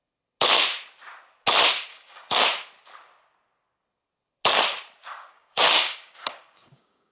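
Five shots from an unsuppressed Ruger 10/22 semi-automatic .22 LR rifle. Three come about a second apart, then after a pause of about two seconds two more follow. Each sharp crack is followed by a fainter echo about half a second later.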